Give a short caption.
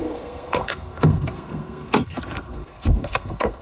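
Plastic push-in trim clips snapping out of a van's rear-door trim panel as it is pried off with a plastic trim removal tool: a string of sharp snaps and knocks at irregular intervals.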